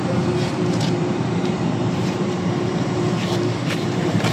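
Ship's deck crane machinery running with a steady drone: a constant hum over a low rumble, with a few faint light ticks, while the crane handles a cargo grab.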